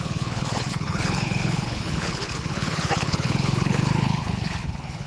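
Motorcycle engine running at low speed, heard close up from the pillion seat as the bike rides slowly over rough, rocky ground. Its pulsing note swells about three seconds in and eases off near the end.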